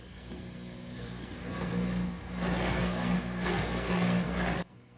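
Wooden-clog carving machine running with a steady motor hum, its cutter biting into the wood with a loud, harsh grinding from about two seconds in. The cutting stops suddenly near the end, leaving a lower hum.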